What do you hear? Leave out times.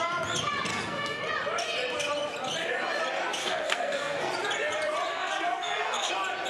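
Basketball dribbled on a hardwood gym floor during live play, with voices of players and spectators going on throughout, echoing in a large hall.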